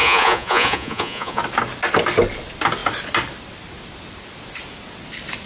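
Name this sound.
sewing machine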